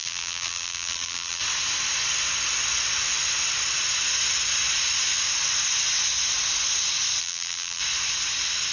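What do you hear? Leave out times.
Hot-air plastic welder, fed by a low-pressure compressed-air line, blowing a steady hiss of hot air onto a plastic fan shroud to soften it, with a steady low hum underneath.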